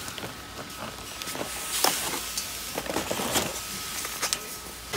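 Plastic clamshell pastry container handled and set into a wire shopping cart: scattered clicks and crinkles, the sharpest about two seconds in, over faint steady background noise.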